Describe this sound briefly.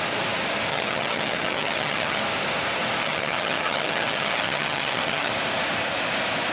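Potato harvester running close up: a loud, steady machine noise of its drive and the conveyors and elevator carrying potatoes.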